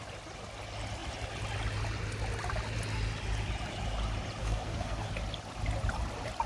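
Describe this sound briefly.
Shallow stream flowing and trickling over stones, with a low rumble rising and falling underneath.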